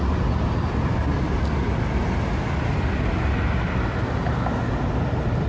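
Steady outdoor city background noise: a low, even rumble with no distinct event standing out.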